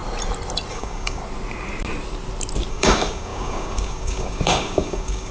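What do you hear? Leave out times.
Close-up eating sounds: wet squishing of crab meat being squeezed and rice being mixed, a few sharp clicks.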